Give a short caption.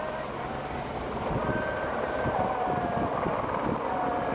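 Harbour ambience dominated by wind rumbling on the microphone, with several short, faint wavering tones scattered through it.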